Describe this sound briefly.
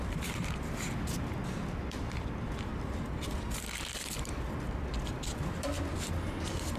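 Soft handling sounds as puff pastry and the baking paper under it are lifted and rolled over sausage-meat filling: light clicks and crinkling rustles.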